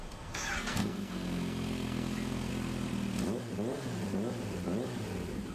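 Kawasaki Z H2's supercharged inline-four revving through a small aftermarket slip-on exhaust canister. The engine note rises sharply about half a second in, holds steady, then goes up and down with throttle blips past the middle before steadying again.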